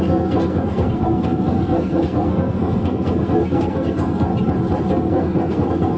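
Sapporo streetcar M100-class car M101 running along the track, heard from on board: a steady rumble of motor and running gear with light, scattered ticks and rattles.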